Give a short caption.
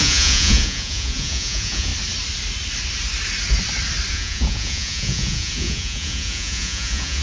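Small 0-4-0 industrial steam locomotive hissing loudly with steam as it moves off with its wagons.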